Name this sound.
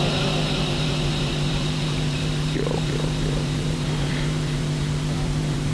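PA system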